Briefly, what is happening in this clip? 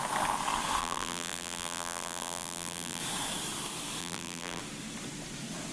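Brush bristles and fingers drawn through long, dry hair: a soft rustling hiss that swells with each slow stroke.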